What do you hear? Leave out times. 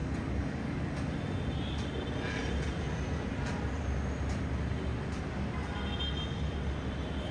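Distant heavy city traffic: a steady rumble of engines and tyres.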